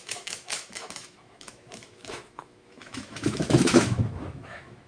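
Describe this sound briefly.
Corgis' claws clicking and skittering on a vinyl kitchen floor as they run, in quick runs of ticks.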